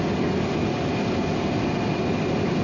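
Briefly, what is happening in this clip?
Combine harvesters running steadily while cutting wheat: engine and threshing machinery giving a continuous, even mechanical noise with a constant hum.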